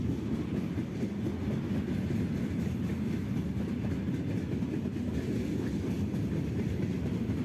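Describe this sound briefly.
Freight train of open-top steel gondola wagons rolling past close by: a loud, steady rumble of steel wheels running on the rails.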